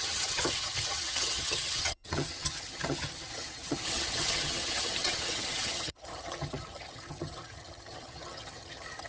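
Bacon, onion and mushroom slices sizzling in a frying pan as they are stirred with chopsticks, with scattered light clicks. The sizzle breaks off abruptly twice, is softer in its last stretch, and drops away near the end.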